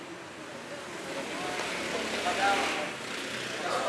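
Voices of a small crowd of onlookers chattering and calling out, swelling to their loudest about two and a half seconds in.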